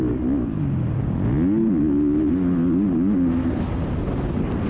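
Motocross bike engine running hard under the rider, the revs dipping then climbing sharply and wavering with the throttle. About three and a half seconds in the engine note falls away, leaving mostly wind rushing over the microphone.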